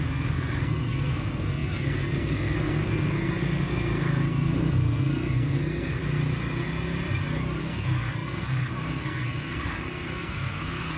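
Steady mechanical drone of a running motor, with a strong low hum and a hiss above it. The hiss cuts off suddenly near the end.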